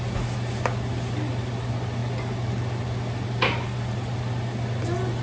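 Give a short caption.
Onions sautéing in butter in a stainless steel wok: a soft steady sizzle with four sharp pops of spatter.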